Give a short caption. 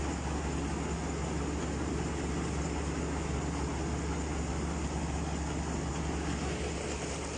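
Preet 949 combine harvester's four-cylinder diesel engine running at a steady speed.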